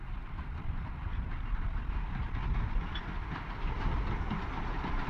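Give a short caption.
Double-headed steam train of Caledonian Railway locomotives 828 and 419 passing close by, its wheels clicking over the rail joints.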